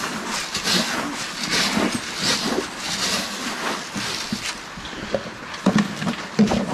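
Hand stirring dry cattle feed in a container: a rustling, scraping sound in repeated strokes, about one every three-quarters of a second, easing off after about four seconds, with a couple of sharp knocks about six seconds in.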